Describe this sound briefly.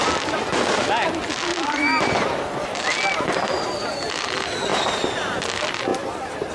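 Fireworks going off in quick succession: a continuous run of bangs and crackles.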